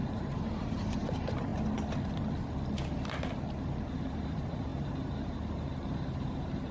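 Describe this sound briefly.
A steady low hum, with a few light clicks and taps from a cat pawing at a folded paper model on a wooden floor.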